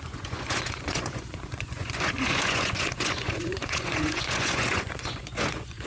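Dry crinkling and crackling, heaviest from about one and a half to four and a half seconds in, with a sharp crackle near the end.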